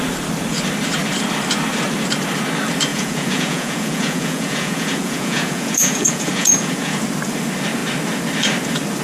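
Cylinder studs being screwed by hand into a small two-stroke engine's crankcase: light metal clicks as the studs knock against each other and the case, three sharp ones about five and a half seconds in and one more near the end, over a steady low hum.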